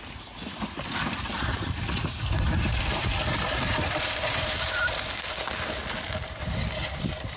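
Bundle of freshly cut bamboo poles, leaves still on, dragged along a dirt path: a scraping, rustling noise that grows louder as it passes close, is loudest around the middle, and then eases off as it is pulled away.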